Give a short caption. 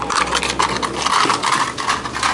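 Irregular rustling and scratching of a bundle of coarse warp yarn being handled and gathered through the hands.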